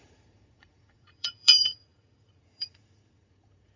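Steel tool parts clinking as a carrier bearing puller is fitted up: two quick ringing metal clinks about one and a half seconds in, the second one the loudest, then a lighter clink near three seconds.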